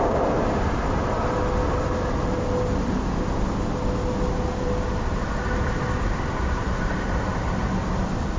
Haltern - Crickets at night
Crickets in a summer night.